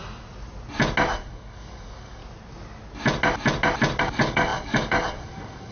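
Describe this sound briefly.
Sharp, ringing, metallic-sounding clinks.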